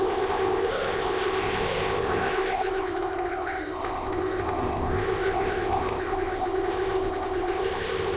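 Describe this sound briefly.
ImmersionRC Vortex 285 FPV racing quad's brushless motors and propellers whining, heard from its onboard camera.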